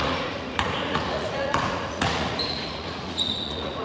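Basketball bouncing on an indoor court floor as it is dribbled: about five sharp bounces in the first two and a half seconds, echoing in a large gym hall.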